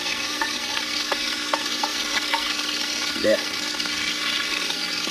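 Hot pasta and broccoli soup sizzling in a stainless steel pot as it is stirred with a wooden spoon: a steady hiss with scattered light clicks of the spoon against the pot.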